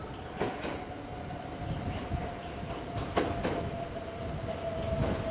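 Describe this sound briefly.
Kintetsu limited express electric train pulling into a station platform and braking to a stop. A whine falls slowly in pitch as it slows.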